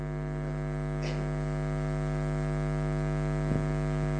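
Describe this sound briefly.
Steady electrical mains hum in the microphone and sound system: a low buzz with many overtones that slowly grows louder.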